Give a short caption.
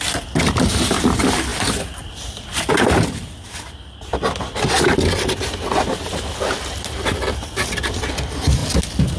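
Corrugated cardboard being handled as a large box is opened: flaps dragged and folded back, with scraping, rustling and a few dull thumps, the loudest of them late on.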